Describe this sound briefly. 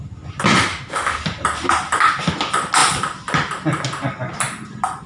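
Table tennis rally on a Tibhar table: the ping-pong ball clicks sharply off the bats and bounces on the tabletop in quick succession.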